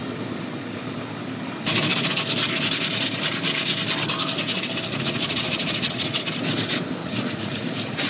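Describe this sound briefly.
Body filler being sanded on a repaired car quarter panel: a long stretch of steady scratchy rubbing.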